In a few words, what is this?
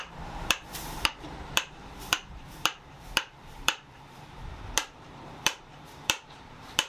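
handle knocking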